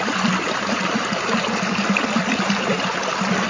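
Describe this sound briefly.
Stream water flowing steadily without a break.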